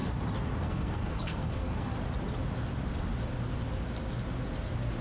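Eurasian tree sparrows giving faint, scattered short chirps, with one clearer call about one and a half seconds in, over a steady low background rumble.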